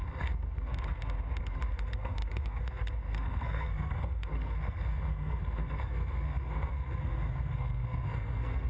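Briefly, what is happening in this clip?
Mercury racing outboard engine of a COR 2.0 class race boat running steadily at low speed.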